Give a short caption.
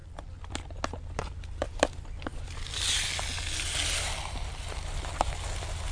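Metal spoons clicking and scraping on plastic plates during eating, many short irregular clicks.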